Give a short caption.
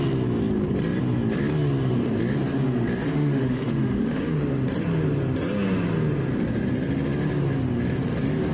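Two Yamaha RD350 air-cooled two-stroke twins, one high-torque and one low-torque version, running together on their stands. Their engine note rises and falls again and again as the throttles are blipped around idle, with exhaust smoke showing both are running.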